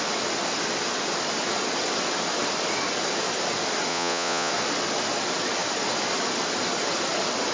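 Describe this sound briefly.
Steady, even rushing hiss that holds the same level throughout, strongest in the high treble.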